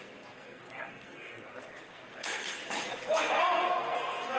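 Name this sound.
sword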